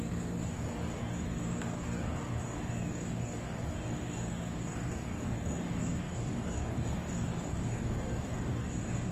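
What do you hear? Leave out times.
Insects chirping in a high, evenly pulsing trill, over a constant low hum.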